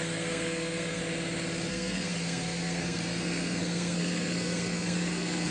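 Mobile crane's engine running steadily while it holds a suspended heavy load, its pitch shifting slightly about one and a half seconds in.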